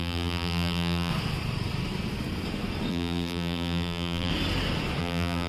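Steady street traffic, a motor vehicle engine running nearby with a low wavering hum, over a continuous hiss.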